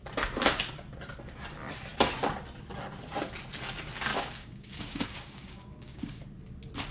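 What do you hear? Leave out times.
Trading-card boxes and foil packs being handled and opened by hand: an irregular run of sharp crinkles, rips and taps of cardboard and wrapper, over a low steady hum.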